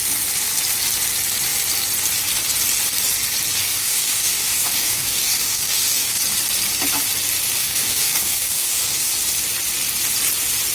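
Marinated chicken pieces sizzling steadily in oil in an uncovered nonstick frying pan, with a few faint clicks of metal tongs turning them.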